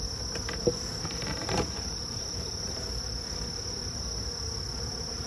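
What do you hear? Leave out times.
Crickets calling in a steady, high-pitched chorus.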